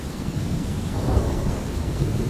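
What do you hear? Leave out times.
Steady rain with rolling thunder.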